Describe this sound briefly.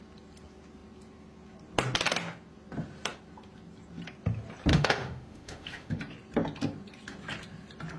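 A hand mixing food in a ceramic plate: scattered scrapes and clinks on the dish.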